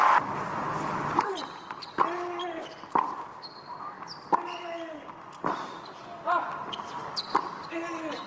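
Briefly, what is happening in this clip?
Tennis rally on a hard court.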